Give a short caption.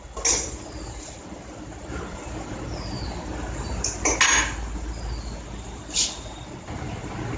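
Irregular sharp metallic clicks and clinks as a metal toe ring is handled and fitted on a man's toe.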